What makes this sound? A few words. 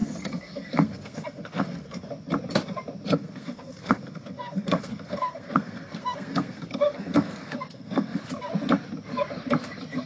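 hydraulic jack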